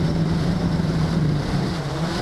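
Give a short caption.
Blade quadcopter's electric motors and propellers running with a steady hum that wavers slightly in pitch, heard from the GoPro on the drone, with wind rushing over the microphone.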